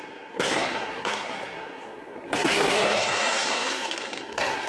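Aerial fireworks bursting in the sky. A sharp bang comes under a second in and a smaller one about a second later. A quick run of several bangs about two and a half seconds in trails off into a long hiss, and another bang follows near the end.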